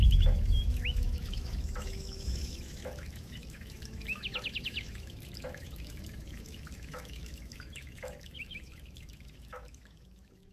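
Water dripping in a slow rhythm, about one drop a second, with a few short high chirping trills. It fades almost to silence near the end, then a low rumble swells in.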